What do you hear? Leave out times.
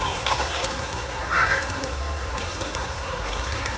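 Small electric water pump running with a steady hum while water trickles out.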